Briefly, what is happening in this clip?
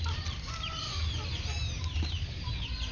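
Birds chirping in many short, quick, high notes throughout.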